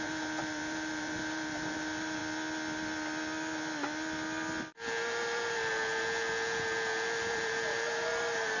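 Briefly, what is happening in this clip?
A power tool running steadily with a constant whine. Its pitch dips slightly now and then, as if under load.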